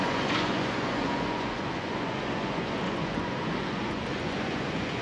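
Steady rushing noise of moving air, with a Toyota Land Cruiser SUV driving slowly through a concrete parking garage.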